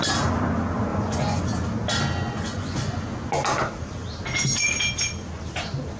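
Knocks and clinks of a stainless steel bowl, a knife and a wooden cutting board being handled on a wooden table, with a short run of ringing metal clinks about five seconds in.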